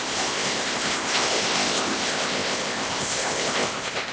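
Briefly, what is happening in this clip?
Churning, swirling water of whirlpools in a fast current rushing steadily, with wind buffeting the microphone.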